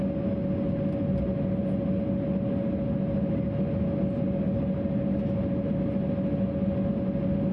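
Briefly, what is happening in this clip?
Cabin noise inside an Embraer 195 holding on the ground with its General Electric CF34-10E turbofans idling: a steady drone with a constant whine running through it.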